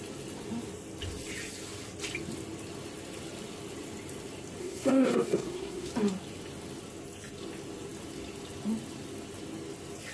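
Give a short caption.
Tap water running steadily into a sink while the mask is rinsed off.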